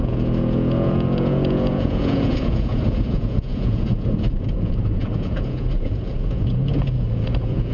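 Ford Mustang GT's V8 engine heard from inside the car during a hard autocross run, its revs rising and falling as the driver works the throttle.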